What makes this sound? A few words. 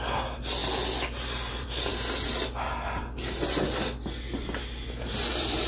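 breathing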